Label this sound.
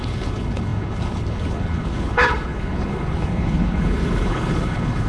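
vehicle horn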